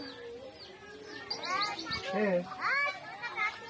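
Indistinct voices of a small outdoor crowd, children among them, with birds chirping.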